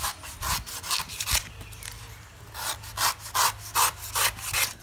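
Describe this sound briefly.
Large knife slicing and shaving the husk of a king coconut.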